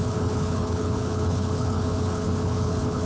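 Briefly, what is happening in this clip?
Steady electrical hum with hiss: a low drone and two steady higher tones.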